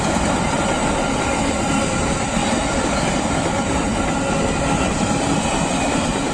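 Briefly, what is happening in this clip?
Freight train wagons rolling past close by: a loud, steady rumble and clatter of steel wheels on the rails.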